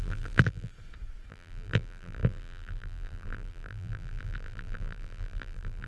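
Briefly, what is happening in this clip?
Snowboard riding through snow: a steady rumble and hiss of the board sliding and carving, with wind on the camera's microphone and many sharp knocks from the board and camera mount.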